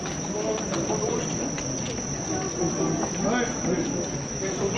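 A steady high-pitched insect trill, like a cricket chorus, with voices murmuring beneath it.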